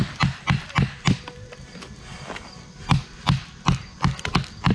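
Batoning kindling: a wooden baton knocking on the spine of a knife blade driven into an upright stick, splitting it. A quick run of about six sharp knocks, a pause of almost two seconds, then another steady run at about three a second.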